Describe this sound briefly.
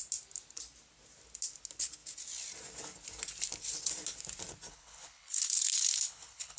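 Thin plastic wrapper label on a plastic Coca-Cola bottle crackling and crinkling in irregular clicks as fingers work it loose.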